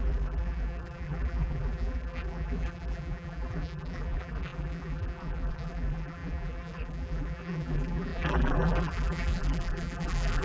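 Steady rumble of a vehicle driving on a snow-covered road, heard through a dashcam. About eight and a half seconds in, a sudden loud rushing noise cuts in and stays louder to the end.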